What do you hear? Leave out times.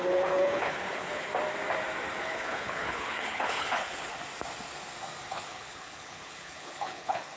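Tobu 8000 series electric commuter train pulling out and accelerating.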